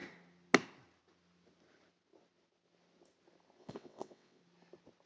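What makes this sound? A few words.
wedge pounding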